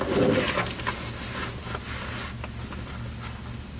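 Gloved hands handling a small sheet-metal patch piece against a car's wheel arch: rustling with a few faint taps and scrapes, loudest in the first second, over a low steady shop hum.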